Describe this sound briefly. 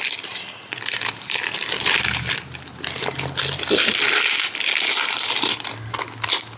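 White wrapping paper crinkling and rustling as a package is unwrapped by hand, in uneven bursts.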